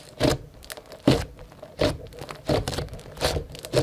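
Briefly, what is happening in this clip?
Slime mixed with tiny coloured beads being poked, squeezed and kneaded by hand, giving dense, irregular crackles and sharp pops.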